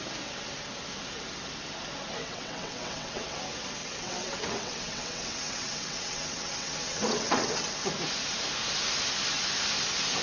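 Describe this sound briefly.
Food sizzling on a hot steel teppanyaki griddle, with a few sharp clicks.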